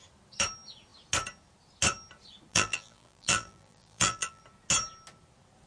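A hammer striking a steel tube drift, seven sharp ringing metal clanks about three-quarters of a second apart with a couple of lighter taps between them, driving a Yamaha XJ900S Diversion steering-stem bearing into place.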